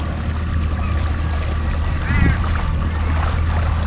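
Outboard motor of a small C-Dory cabin boat running at slow speed as the boat motors in, a steady low hum that grows a little louder as it approaches.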